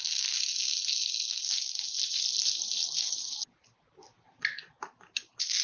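Diced bacon sizzling as it hits hot oil in a miniature cast-iron skillet. The hiss is loud and stops abruptly about three and a half seconds in. After a few small clicks and taps, sizzling in the skillet starts again about five and a half seconds in.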